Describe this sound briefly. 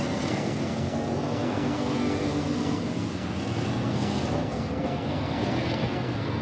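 Engines of several dirt-track stock cars racing, loud and continuous, with several engine notes overlapping.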